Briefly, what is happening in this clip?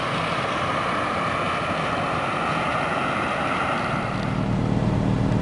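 Steady outdoor rush of wind on the microphone while a lake freighter passes.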